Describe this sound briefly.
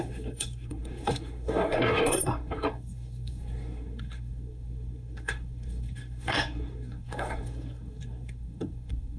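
Small metal and polymer clicks and taps from Glock 19 Gen 4 frame parts being worked back together by hand, with a pick tool pushing at the trigger-housing pins.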